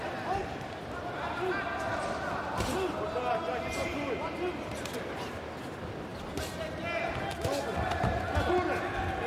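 Boxing arena during a bout: shouting voices from the crowd and corners over a steady hubbub, with occasional sharp thuds of gloves landing and feet on the ring canvas.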